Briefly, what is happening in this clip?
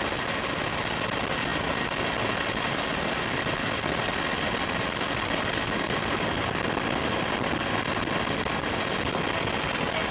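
Helicopter turbine engine and rotor running steadily, heard from inside the aircraft: a loud, even rushing noise with a constant high-pitched whine over it.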